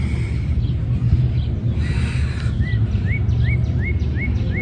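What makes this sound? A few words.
bird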